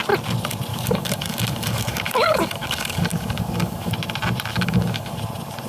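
A paper template rustles and crinkles as it is pressed against a car's roof headliner, with light taps and scratches of a pencil marking it. A brief rising-and-falling vocal sound comes about two and a half seconds in.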